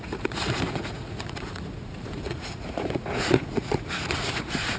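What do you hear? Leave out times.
Clear plastic bag crinkling and a cardboard mailer being torn open by hand: irregular rustling with scattered sharp snaps of the tearing card.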